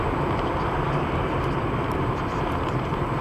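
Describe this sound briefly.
Steady tyre and road noise with engine hum, heard from inside a car cruising at motorway speed.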